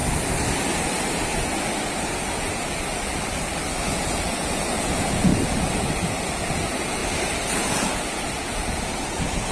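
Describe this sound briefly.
Small waves of a calm sea washing onto a sandy beach, a steady wash of surf, with wind rumbling on the microphone.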